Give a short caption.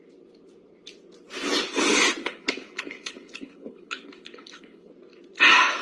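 Someone eating bananas.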